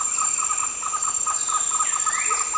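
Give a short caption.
Costa Rican rainforest wildlife chorus.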